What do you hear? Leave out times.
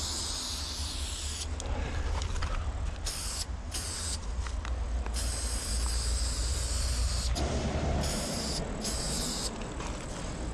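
Aerosol spray paint cans hissing in repeated on-off bursts as paint is sprayed onto a brick wall.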